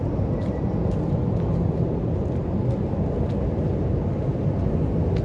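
Steady low rumble of city street noise and traffic, with a few faint ticks over it.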